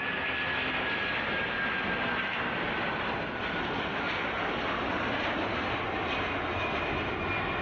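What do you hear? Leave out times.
Airbus A330-300 airliner climbing out just after takeoff, its twin jet engines at takeoff power: steady loud jet noise with a thin high whine that slowly falls in pitch as the aircraft draws away.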